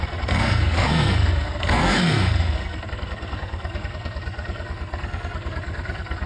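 2003 Ducati 999's Testastretta L-twin engine revved twice, each blip rising and falling in pitch. About three seconds in it settles to a steady idle with an even pulsing beat.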